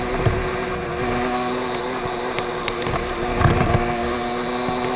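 Motorcycle engine running at a steady speed, its pitch holding even, with a few sharp knocks and clicks on top.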